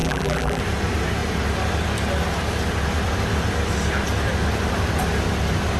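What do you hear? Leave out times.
Diesel engine of a demolition excavator running with a steady low hum, without impacts or crashes.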